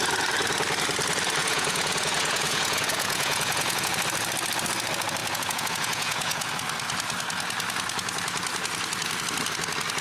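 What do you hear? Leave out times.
Single-cylinder diesel engine of a two-wheel walking tractor running hard, with a rapid, even exhaust beat. It grows a little fainter as the tractor pulls away.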